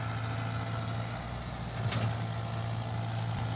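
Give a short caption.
Diesel engine of a tracked excavator running steadily as the machine travels over cleared ground.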